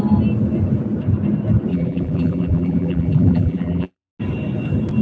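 Steady road and engine rumble heard from inside a moving vehicle's cabin. The sound cuts out abruptly for a moment about three and a half seconds in, then returns.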